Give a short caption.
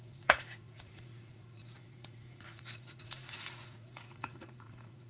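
Scattered sharp clicks and short scratchy plastic rustles of a trading card being handled in a clear plastic sleeve and rigid top loader and set on a plastic display stand.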